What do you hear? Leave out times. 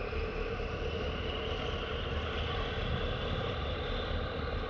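A boat's diesel engine running with a low rumble and a whining note.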